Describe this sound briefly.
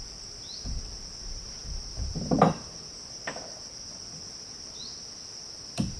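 A hand tool striking wood.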